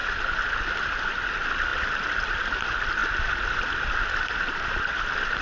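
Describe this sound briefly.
Shallow mountain stream rushing over rocks and through a sluice box, a steady close rush of water, with a few faint clicks.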